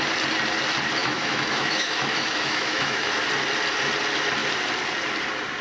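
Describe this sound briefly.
Hand-cranked target retriever being wound.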